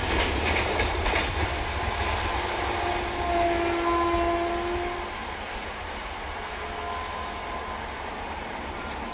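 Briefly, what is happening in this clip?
LHB passenger coaches of an Indian Railways express rushing past close by, with loud wheel-on-rail rumble and clickety-clack over the rail joints.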